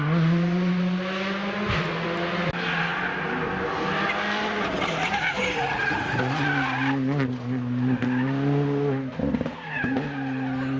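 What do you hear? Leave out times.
Rally car engine being driven hard, the pitch climbing under acceleration and dropping sharply at each gear change or lift-off, again and again. Tyre squeal and skidding come through at times.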